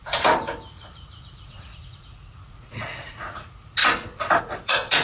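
Metal clicks and clanks from a hand wrench working the bolt that holds a kingpin adapter in a steel gooseneck coupler tube. A few sharp clicks early on, then a run of fine rapid ticks, and near the end a quick cluster of five or six sharp metal knocks, the loudest sounds here.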